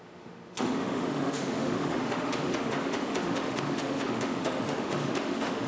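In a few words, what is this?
perforating machine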